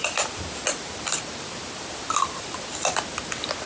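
Small plastic makeup packaging being handled: a scattering of faint, sharp, irregular clicks and taps, about a dozen, as a case or cap is opened, turned and set against the fingers.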